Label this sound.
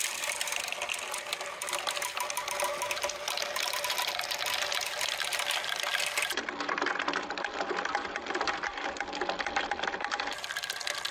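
marbles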